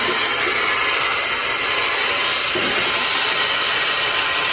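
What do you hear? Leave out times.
Dyson vacuum running steadily with a high whine, its extension wand and dusting tip sucking dust from the coils and compressor compartment at the back of a refrigerator.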